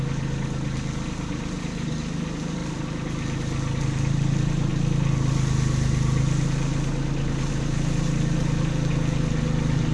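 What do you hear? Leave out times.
Kubota B2601 compact tractor's three-cylinder diesel engine running steadily and growing louder as it draws near, with crushed gravel spilling from the tipped front-end loader bucket.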